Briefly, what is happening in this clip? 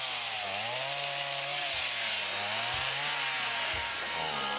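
An engine running and revving up and down.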